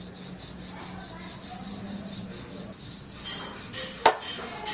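Wooden rolling pin rolling over a stack of layered dough on a floured counter, a steady rubbing, as the layers are rolled thin into samosa sheets. A single sharp knock about four seconds in.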